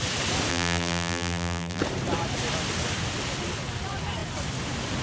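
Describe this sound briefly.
Small surf breaking on a sandy beach.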